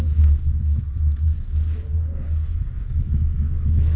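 Steady low rumble while riding a Doppelmayr six-seat detachable chairlift between towers.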